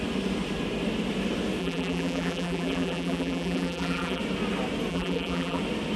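Steady hum and rush of a stationary C151A metro train's air-conditioning and auxiliary equipment, heard from inside the car, with faint voices in the background.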